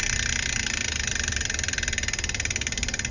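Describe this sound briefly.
Koozer XM490 rear hub's freehub pawls ratcheting as the spun rear wheel coasts.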